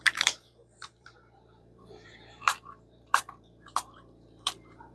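Small pump-spray bottle of alcohol-ink stain spritzed onto paper in short hissing sprays: two quick ones at the start, then after a pause five more about two-thirds of a second apart.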